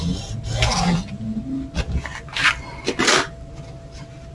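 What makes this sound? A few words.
tool on paper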